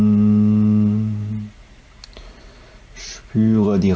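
A low man's voice chanting one long, steady held note that stops about one and a half seconds in. A short quiet follows with a faint click, and then a spoken voice starts near the end.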